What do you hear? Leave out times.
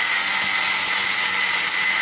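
Small electric grinder's abrasive wheel spinning, with a soldering iron's copper bit held against it: a steady grinding hiss over a high motor whine, dipping briefly a few times. The corroded bit is being ground back to a clean point.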